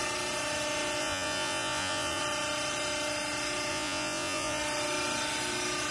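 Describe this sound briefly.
Vertical hydraulic baler's power unit running with a steady motor-and-pump hum.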